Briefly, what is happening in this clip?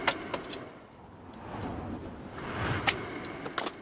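Wooden spindles being handled and fitted into the drilled seat of a Windsor chair: scattered sharp clicks and knocks of wood on wood.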